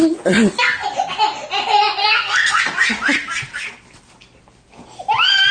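People laughing, a small child's laughter among them, in quick repeated bursts. After a brief lull, a high-pitched squeal rises in pitch near the end.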